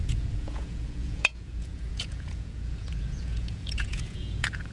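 Raw eggs being cracked open by hand over a stainless steel bowl: a few sharp cracks and taps of shell, the loudest about one and a half seconds in, over a low steady rumble.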